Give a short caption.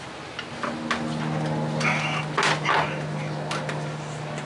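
A few sharp knocks and clicks of the upper radiator bracket and fan assembly being fitted into place.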